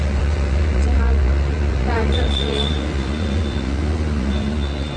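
Low rumble of a passing motor vehicle, steady until about four and a half seconds in, then dropping away.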